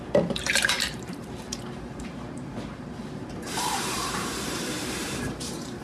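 A few sharp clinks and taps of metal on the blender jar, then a steady hiss of liquid pouring into the jar for nearly two seconds, about three and a half seconds in.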